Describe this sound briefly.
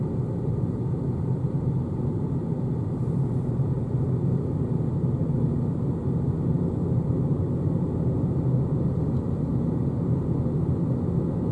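Steady low rumble of a car driving along a highway, tyre and engine noise heard from inside the cabin.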